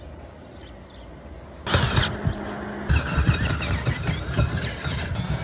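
Ryobi cordless drill starting about two seconds in and drilling into a metal bracket to widen its bolt holes. It begins as a steady whine, then turns rough and uneven about a second later.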